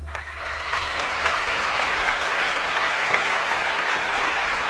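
Concert audience applauding, the clapping breaking out about a third of a second in and holding steady, as the last low note of the jazz band's final chord dies away under it.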